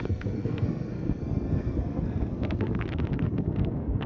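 Wind rushing over a helmet-mounted microphone on a moving motorcycle, a low steady buffeting, with a quick run of light clicks in the last second or so.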